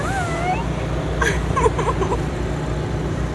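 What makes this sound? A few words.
car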